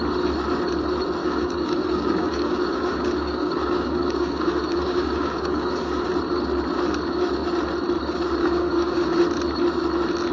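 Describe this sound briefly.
Bicycle tyres humming on an asphalt bike path, with wind rushing over the handlebar camera.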